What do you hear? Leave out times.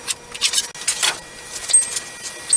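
Scattered knocks, clicks and clatter of boards and tools being handled.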